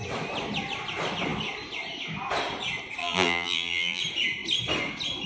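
Small birds chirping in quick, repeated falling notes, over the low rumble of a moving train, with a few sharp knocks.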